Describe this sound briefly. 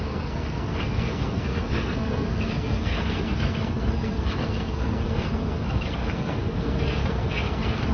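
Hokuriku Juki Kogyo narrow-gauge diesel locomotive running slowly, its engine giving a steady hum under irregular clicking and clattering from the wheels on the track.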